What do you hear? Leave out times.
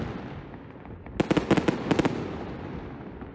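Funke Fermata 100-shot firework cake firing.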